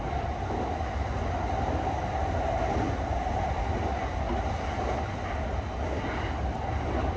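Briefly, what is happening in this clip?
JR Yokosuka Line electric commuter train running steadily along the line, heard from inside the front car behind the cab. There is a continuous low rumble of wheels on rail, a steady hum, and scattered faint rail clicks.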